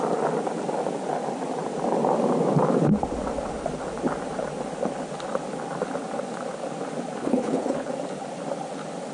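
River water heard through a submerged camera: a steady muffled rushing and bubbling with small crackles, and one sharp knock about three seconds in.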